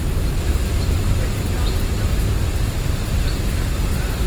Taipei Botanical Garden, Taiwan - In the Park
In the Park, Sony PCM D50 + Soundman OKM II
台北市 (Taipei City), 中華民國